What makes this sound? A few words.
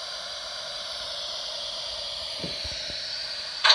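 hiss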